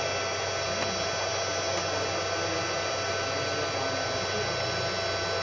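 Homage Axiom 2002 inverter/UPS running under load after repair, its cooling fan and transformer giving a steady hum with several high, unchanging tones.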